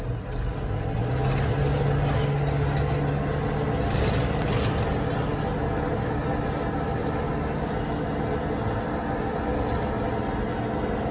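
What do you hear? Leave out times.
Road vehicle driving, heard from inside: steady engine hum with tyre and road noise.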